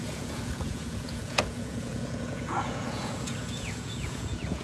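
Steady low rumble with one sharp click about one and a half seconds in.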